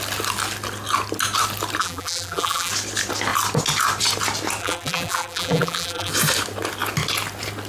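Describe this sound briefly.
Several people chewing and biting into crispy fried chicken wings with a thin starch batter: frequent crisp crunches and wet mouth sounds.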